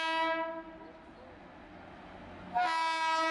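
Electric locomotive horn sounding two long blasts: the first ends about half a second in, the second starts about two and a half seconds in and stops abruptly. Between them, the low steady noise of the approaching freight train.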